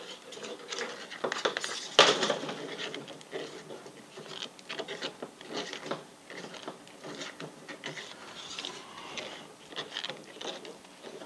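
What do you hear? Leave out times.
Flat steel recoil spring of an upright fencing scoring reel being fed by hand back into its housing: irregular small metallic clicks, ticks and scraping rustles.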